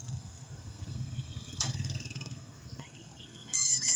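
A low, steady rumble of street traffic with a single sharp click partway through. Near the end a young child's loud, high-pitched excited voice cries out.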